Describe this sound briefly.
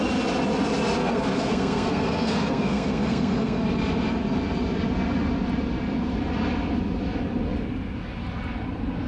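The twin CFM56 turbofan engines of an Airbus ACJ319 (A319-115/CJ) run at takeoff power as the jet lifts off and climbs past.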